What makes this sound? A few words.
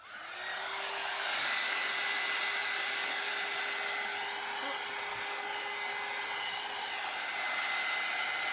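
heat gun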